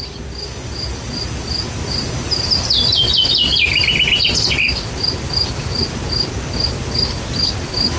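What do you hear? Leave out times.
Outdoor rural ambience fading in.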